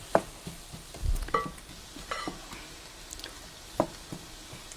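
Diced onions and bell peppers sautéing in a frying pan with a light sizzle, while a utensil stirs them and scrapes and taps against the pan every second or so.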